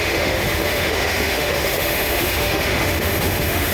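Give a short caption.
Iron ore train's freight wagons rolling past close by, a steady clatter of wheels on the rails.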